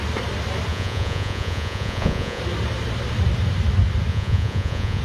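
Heavy rain pouring down on pavement, with the low rumble of a fire engine's motor running as the truck reverses slowly; the rumble swells for a second or so near the middle.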